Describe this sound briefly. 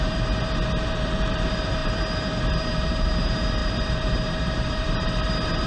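Bell 206B3 JetRanger helicopter in flight, heard from inside the cabin: a steady, high turbine whine over low rotor rumble and rushing air noise.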